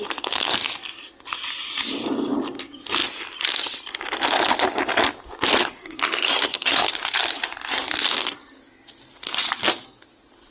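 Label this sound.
plastic packaging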